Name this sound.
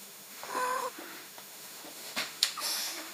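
kitten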